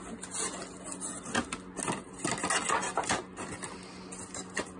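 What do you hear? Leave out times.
Painted wooden panels knocking and clattering against each other and the plywood crate as they are flipped through by hand: scattered single knocks.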